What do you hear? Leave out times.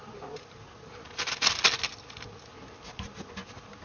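Dry shredded herb being crumbled by hand and a rolling paper handled while a joint is rolled: crackly rustling with scattered small clicks.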